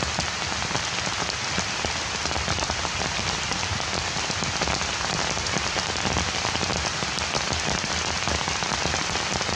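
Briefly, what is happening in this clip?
Heavy rain falling steadily on leaves and the forest floor, a dense patter of drops.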